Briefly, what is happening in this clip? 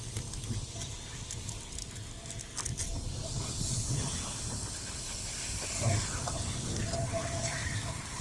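Metal pliers scraping and knocking against rough coral rock while prying sea urchins loose.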